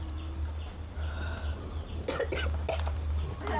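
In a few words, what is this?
cough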